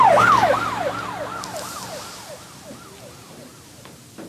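Emergency vehicle siren in a fast yelp, rising and falling about three times a second. It is loudest at the start and fades away over the next three seconds, as if passing by.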